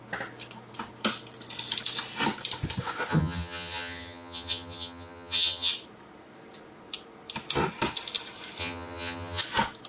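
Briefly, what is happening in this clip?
Hands handling a cardboard mailing tube and working at its red seal tape.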